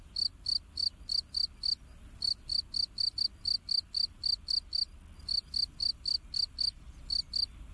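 A cricket chirping: short high chirps about four a second, with a few brief pauses, over a low steady rumble.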